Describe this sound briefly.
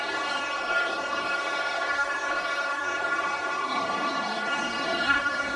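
Several superyacht horns blowing together in one long, steady chord, sounded as a farewell salute.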